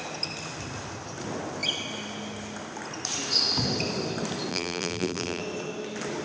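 Table tennis rally: the ball clicking off bats and table, each hit with a short high ping, in a string of hits about a second apart. Rallies at neighbouring tables add more hits in the hall.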